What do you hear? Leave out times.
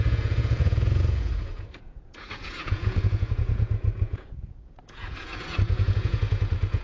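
Kawasaki Ninja 250R parallel-twin engine running.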